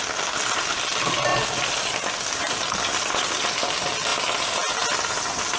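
Chicken pieces frying in hot oil in a stainless steel pan, a steady sizzle, with a few light clicks as metal tongs lift the seared pieces out of the pan.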